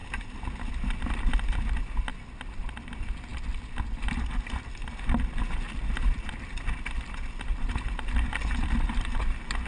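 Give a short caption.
Mountain bike rattling and clattering over a rocky trail, with wind buffeting the bike-mounted or helmet camera microphone.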